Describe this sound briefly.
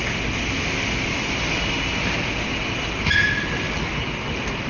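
Steady air-conditioning noise in a large tiled hall.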